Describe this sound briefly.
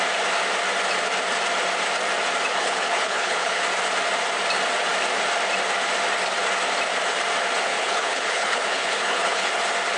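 Metal lathe running with its chuck spinning at a steady speed: an even mechanical whine from the headstock gearing over a running hum, unchanging throughout.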